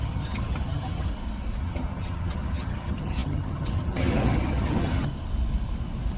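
Steady low rumble inside a car's cabin, with faint mouth clicks from eating fries. About four seconds in, a louder rumble with hiss swells for about a second and cuts off suddenly.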